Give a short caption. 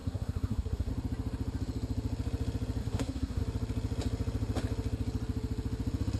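ATV engine running under load as the quad climbs over a rough, rooty dirt trail, with knocks and rattles from the bumps.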